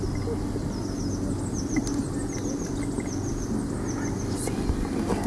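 A small bird singing: short, high chirps in quick groups of two or three, repeated about once a second, with a louder chirp near the end, over a low steady rumble.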